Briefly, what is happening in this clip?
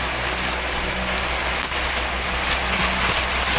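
Bubble wrap crinkling and rustling as hands pull it off a parcel.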